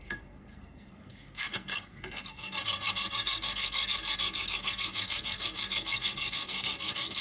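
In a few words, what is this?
whetstone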